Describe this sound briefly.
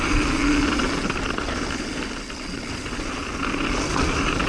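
Mountain bike descending a dirt trail, recorded on a GoPro: a steady rush of wind on the microphone over tyre noise on dirt.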